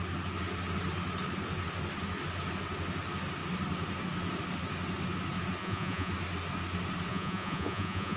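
A steady mechanical hum, low with a fainter higher tone above it, holding an even level throughout. A single light click comes about one and a half seconds in.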